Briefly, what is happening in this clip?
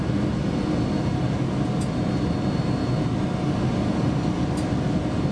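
Steady running noise inside the cab of a ČD class 340 electric locomotive travelling along the track: an even low drone with a faint high whine.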